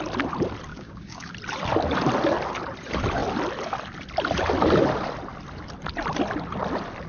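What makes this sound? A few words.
kayak paddle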